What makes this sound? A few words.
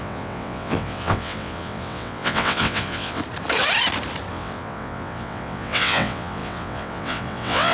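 zipper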